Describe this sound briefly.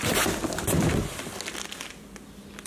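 Cardboard box flaps being pulled and handled, crinkling and rustling.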